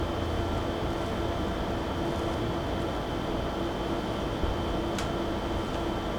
Soundscapes > Urban
250811 05h30 Albi Madeleine Gare - Train (NT5-o)
Subject : Date YMD : 2025 August 11 Early morning : Location : Albi 81000 Tarn Occitanie France. NT5 with a omni capsule (NT5-o). Weather : 24°c ish 60% humidity clear sky, little to no wind (said 10km/h, most locations I was was shielded) Processing : Trimmed and normalised in Audacity.
FR-AV2, NT5o, Occitanie, Tarn, 2025, August, Omni, Tascam, Early-morning, Albi, 81000, France, Mono, Rode, Albi-Madeleine, Single-mic-mono, City, NT5-o, train, Night